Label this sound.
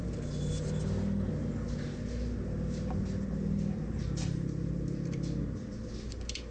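microphone handling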